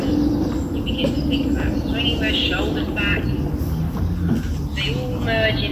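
Small birds singing in short, repeated warbling phrases over a low steady hum, with indistinct voices faint in the background.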